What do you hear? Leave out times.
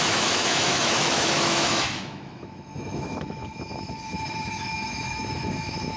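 A Mk 45 5-inch naval gun fires two single rounds.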